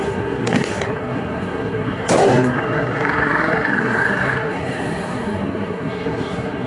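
A large inflated rubber balloon squeezed between the hands until it bursts with a single loud pop about one and a half seconds in. A few faint clicks come just before it.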